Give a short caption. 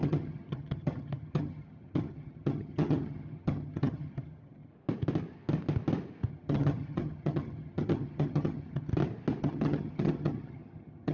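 Aerial fireworks shells bursting in rapid volleys: many sharp bangs in quick clusters, with brief lulls between them.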